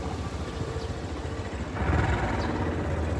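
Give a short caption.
City street traffic: vehicle engines running and idling.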